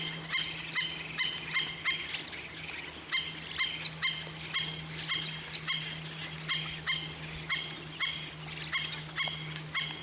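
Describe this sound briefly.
Black-necked stilt calling.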